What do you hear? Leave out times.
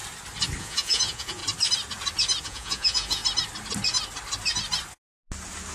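Zebra finches chirping.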